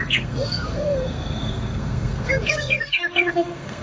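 Small birds chirping in short bursts, a few chirps early and a louder run near the end, over a steady low hum of street noise.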